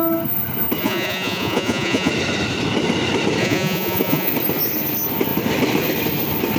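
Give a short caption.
Electric KRL commuter train sounding two short horn blasts, the driver's greeting to the trackside watcher.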